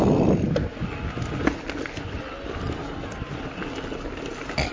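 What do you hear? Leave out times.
Giant Trance E+ Pro 2 electric mountain bike rolling along a dirt singletrack: knobby tyres on the tacky trail, with the bike clicking and rattling over bumps. A low rushing noise on the microphone swells loudly several times.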